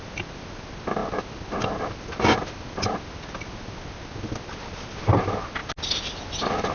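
Light metallic clicks and scrapes of engine parts being handled: a piston on its connecting rod and the finned cylinder being fitted over it. One sharp, louder knock comes a little past halfway, followed by a few quick clicks.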